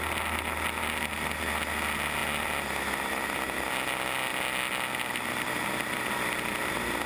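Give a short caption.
Cessna 172 Skyhawk engine and propeller running during a runway roll, heard from a camera mounted under the wing, with steady wind rush on the microphone.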